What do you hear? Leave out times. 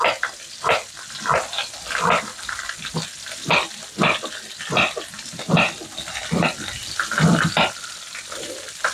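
Kitchen knife chopping peeled ginger on a wooden chopping board.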